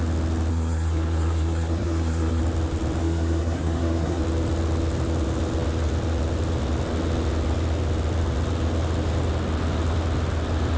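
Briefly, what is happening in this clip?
Cessna 140A's Continental C-90 engine and propeller running at high power through a takeoff roll on grass and lift-off, steady and loud. Wind and airflow rush over the wing-mounted microphone.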